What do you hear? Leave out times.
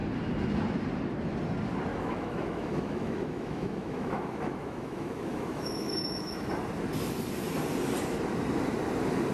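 R68A subway train pulling into an underground station and slowing along the platform: a loud continuous rumble and clatter of steel wheels on rail.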